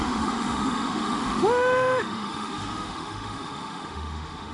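Small gas canister camp stove lit with a sudden whoosh, then its burner running with a steady roar, quieter from about two seconds in as the flame burns lower. A short pitched tone rises and holds for about half a second, just before the burner quietens.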